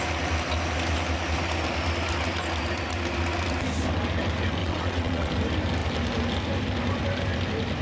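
Heavy pulling-vehicle engines idling with a deep, steady rumble. A crackling clatter of fast clicks above the rumble cuts off abruptly about four seconds in; after that a supercharged modified pulling truck's engine idles on its own.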